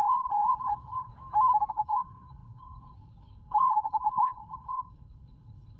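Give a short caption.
Zebra dove (perkutut) cooing.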